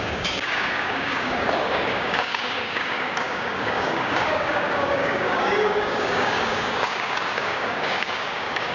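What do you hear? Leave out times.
Ice hockey play in an echoing arena: voices of spectators and players calling out, with sharp clacks and thuds of sticks, puck and bodies against the boards.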